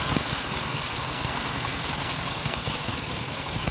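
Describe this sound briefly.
Homemade log bandsaw mill running steadily, its blade sawing through a log.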